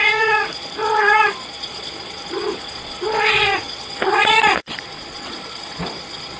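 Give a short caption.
A cat yowling during mating: a string of about eight drawn-out calls, each rising and falling in pitch.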